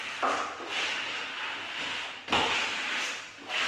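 Plastic plastering trowel rubbing over set skim-coat plaster in a dry final pass, with no water on the wall: a scraping swish in long strokes, one starting about half a second in, another at about two and a half seconds and another near the end.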